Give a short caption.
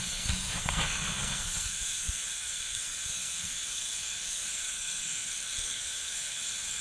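Hypertherm Powermax 125 plasma torch on a CNC gantry cutter, cutting 5 mm steel plate: a steady high hiss of the plasma arc with occasional crackling.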